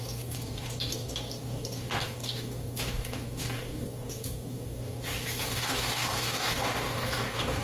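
Cumin seeds and dried red chillies crackling in hot oil in a wok: scattered small pops, with one sharper click about one and a half seconds in and a steadier hiss over the last couple of seconds. This is the tempering stage, the chillies frying until they turn red.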